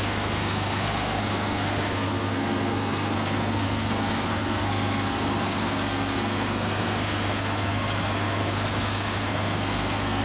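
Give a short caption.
The 18 HP diesel engine of a multi-blade plastic grinder running steadily, a strong low hum under a dense, even machine noise that does not change.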